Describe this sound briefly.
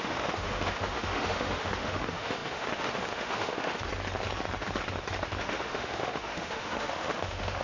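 Heavy rain falling, a dense steady hiss, with a low rumble coming and going underneath.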